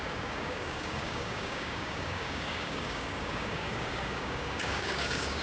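Steady noise of road vehicles waiting with engines idling, with a low rumble until near the end. About four and a half seconds in there is one short, sharp clatter.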